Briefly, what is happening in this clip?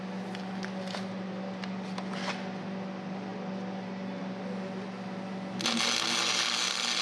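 Arc welder spot-welding a bolt onto a broken-off bolt stub.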